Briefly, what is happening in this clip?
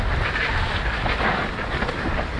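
Mountain bike descending a dry dirt and rock trail: knobby tyres rolling and crunching over the ground with the bike chattering over bumps, mixed with wind buffeting the bike-mounted camera's microphone, a loud rough rush that goes on without a break.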